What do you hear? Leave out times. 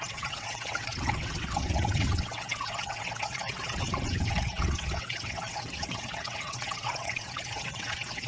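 Small waterfall in a stone-ledge garden pond trickling steadily over the rocks into a shallow pebble pool, with a few brief low rumbles.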